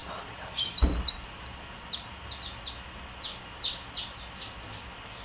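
Baby chicks peeping: a scattered string of short, high chirps, several of them falling in pitch. A dull thump about a second in is the loudest sound.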